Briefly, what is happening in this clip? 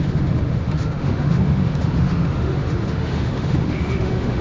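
City street ambience.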